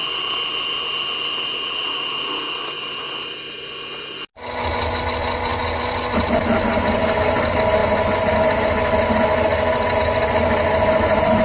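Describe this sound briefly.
Mini metal lathe running, its tool facing a spinning metal disc.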